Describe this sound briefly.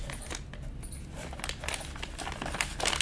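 Foil-lined plastic earphone pouch crinkling as it is handled and torn open by hand: a string of small crackles and rustles, with a low steady hum underneath.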